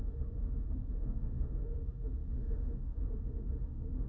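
Steady low rumble of room background noise with a faint, steady hum above it.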